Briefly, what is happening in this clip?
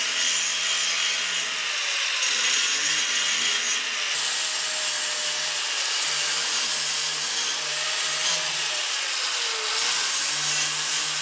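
Electric angle grinder grinding down steel welds. Its motor pitch dips and recovers several times as the disc is pressed into the metal.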